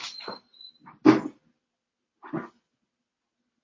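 Three short, sharp animal calls, like a small dog's barks, with the second, about a second in, the loudest.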